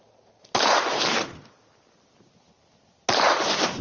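Two unsuppressed shots from a Ruger Mark IV 22/45 Lite pistol firing Aguila subsonic .22LR, about two and a half seconds apart. Each is a sharp crack followed by a short echo.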